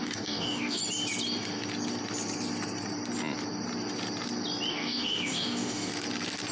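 Summer outdoor ambience: a steady high drone of crickets and insects over the steady low hum of an air-conditioning unit, with a bird calling in short chirping phrases twice. Faint crinkles and clicks of a plastic tobacco pouch being handled.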